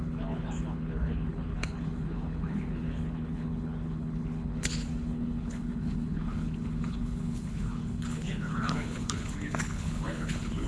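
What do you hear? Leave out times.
Golf clubs striking balls on a driving range.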